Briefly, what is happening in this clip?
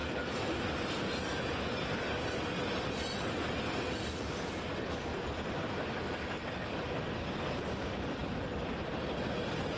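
Freight train cars (tank cars and covered hoppers) rolling past steadily, a continuous rumble and clatter of steel wheels on rail, with a faint steady squeal running under it.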